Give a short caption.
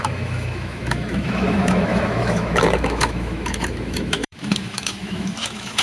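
Hands handling plastic blister packs and a cardboard box.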